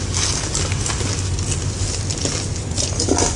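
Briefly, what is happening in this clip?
Pieces of reformed gym chalk crushed and crumbled by hand into loose chalk powder: crunchy, gritty crumbling, with about four louder crunches as chunks break apart.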